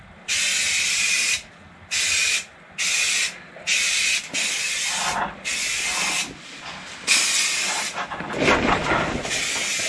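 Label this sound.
spray can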